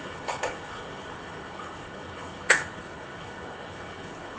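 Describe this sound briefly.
Steel kitchen containers and utensils clinking as they are handled at a stove.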